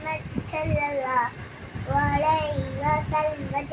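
A young boy singing solo, his voice holding long notes that bend up and down in pitch, with brief breaths between phrases.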